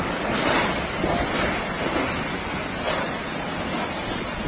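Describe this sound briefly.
Cyclone wind and heavy rain: a steady, dense rushing.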